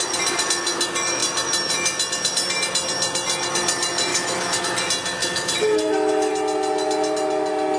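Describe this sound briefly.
Coaster commuter train passing through a grade crossing.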